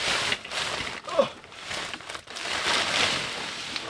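Plastic storage bag and duvet rustling and crinkling as bedding is pulled out of an under-seat storage box and heaved about, with a couple of short falling squeaks.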